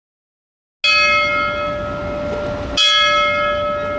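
A bell struck about a second in, its several tones ringing on, then struck again about two seconds later.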